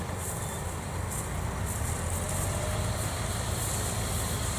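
Engine of a small tracked rice carrier loaded with rice sacks, running with a steady low hum as it crawls across the field, growing slightly louder toward the end.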